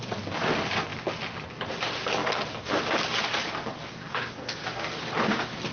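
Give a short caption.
Puppies wrestling and scrambling over crinkly pee pads and blankets.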